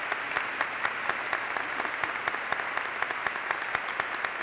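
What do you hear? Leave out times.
A large audience applauding steadily.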